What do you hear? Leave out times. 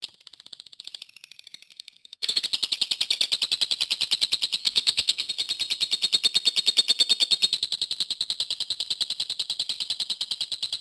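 Lovebird giving its long chattering trill (ngekek panjang), a rapid run of evenly repeated high notes.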